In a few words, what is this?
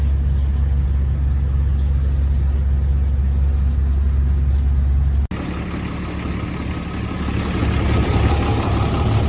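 engine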